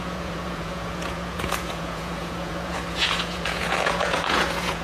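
Paper book pages handled and turned: a few light taps, then a burst of papery rustling about three seconds in, over a steady low electrical hum.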